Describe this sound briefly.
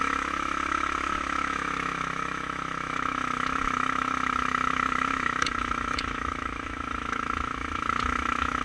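Kawasaki KLR650's single-cylinder engine running steadily under load as the motorcycle climbs a rough gravel track, with low wind rumble on the microphone and a few sharp clicks from stones.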